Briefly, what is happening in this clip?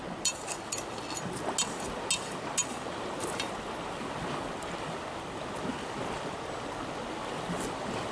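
Sharp knocks of a machete cracking small snail shells against a rock.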